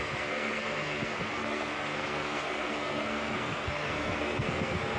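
Steady mechanical hum and hiss, like a running room fan, with a few faint clicks.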